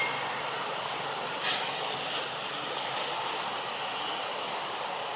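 Outdoor tree-canopy ambience: a steady hiss with a thin high whine, and a single short sharp noise about one and a half seconds in.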